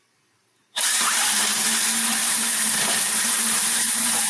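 Electric motors of an FRC competition robot running just after it is enabled: a loud, steady whir with a constant hum that cuts in suddenly about a second in.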